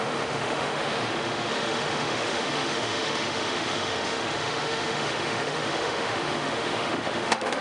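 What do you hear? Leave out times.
Steady hum and whir of running commercial frozen-dessert machinery: a twin-bowl slush machine and a soft-serve ice cream machine freezing their mixes, with a constant hum tone over a low pulsing.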